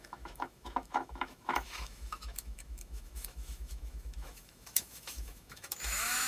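Small clicks and ticks of the rotary manicure drill's handpiece being handled, a bit fitted into its chuck. About five and a half seconds in, the drill's motor spins up, its pitch rising briefly, then runs with a steady whine.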